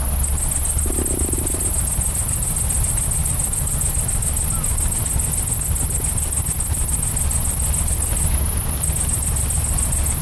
Marais-Vernier, France - Criquets
This day, we slept in a pasture. Here, some criquets sing during the night.